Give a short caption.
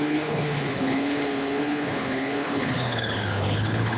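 Brush cutter fitted with a circular saw blade, its motor running at a steady speed while the spinning blade cuts into a watermelon.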